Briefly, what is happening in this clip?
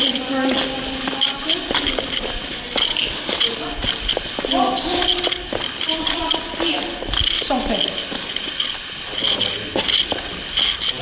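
Indistinct voices talking in a stone railway tunnel, over footsteps on the rubble-strewn floor and scattered clicks.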